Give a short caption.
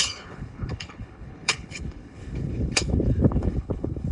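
Metal cooking gear being handled.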